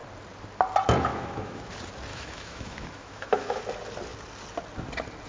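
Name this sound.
pouring water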